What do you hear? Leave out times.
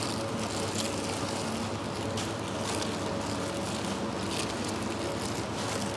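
Supermarket ambience.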